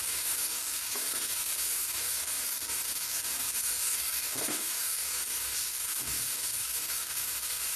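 Masala paste frying in oil in a non-stick pan, a steady sizzle throughout, with a dull knock about halfway through.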